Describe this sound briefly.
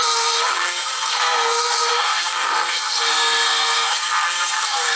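DeWalt 20V cordless reciprocating saw with a bi-metal blade running continuously as it cuts through the layered hardened strip steel of a catalytic-converter strap on an exhaust pipe. The footage is sped up, so the saw's whine sits high and wavers in pitch as the cut goes on.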